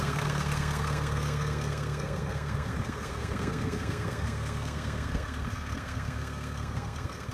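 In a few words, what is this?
combine harvester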